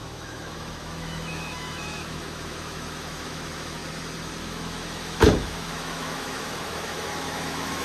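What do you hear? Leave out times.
Ford Fiesta engine idling on its first run after a new timing belt was fitted, with no misfires.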